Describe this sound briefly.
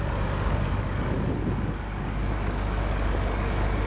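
The International 466 diesel engine of a 1976 International 4366 four-wheel-drive tractor runs steadily at idle.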